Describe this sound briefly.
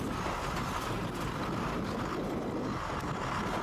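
Steady engine and driving noise of an open-topped safari vehicle, a continuous low rumble with no clear breaks.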